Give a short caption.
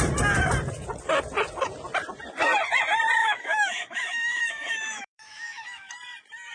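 Gamefowl roosters crowing and clucking, several calls overlapping.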